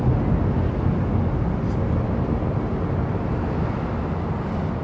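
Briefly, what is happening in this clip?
A firework shell bursting in the sky.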